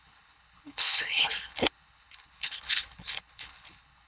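Indistinct whispering in two short stretches, with a sharp click a little before the end.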